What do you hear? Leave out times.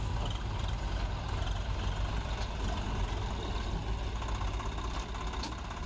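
Diesel engines of a JCB 3DX backhoe loader and a Swaraj tractor running steadily while the loader works mud.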